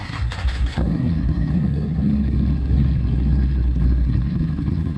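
Ducati Streetfighter V4S's 1103 cc V4 cranked by its starter, catching about a second in, then running at a steady idle through its Arrow exhaust.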